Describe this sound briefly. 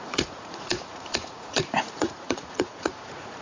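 Sharp, repeated knocks of a wooden baton striking the spine of a Demko Armiger 4 knife, driving the blade down into a short round of very hard, seasoned, knotty rock maple.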